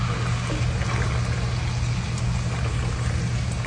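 Melted butter and hard caramel candies sizzling and bubbling steadily in a hot cast iron skillet, with a few light ticks of a plastic slotted spatula stirring them, over a steady low hum.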